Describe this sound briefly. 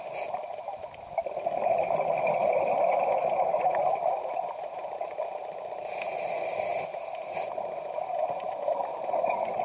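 Scuba regulator breathing heard underwater: a short hiss on each inhale.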